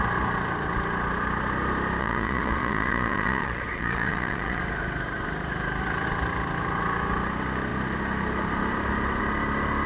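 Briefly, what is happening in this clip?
Go-kart motor running at race speed on an indoor track, its pitch drifting up and down as the kart brakes and accelerates through the corners.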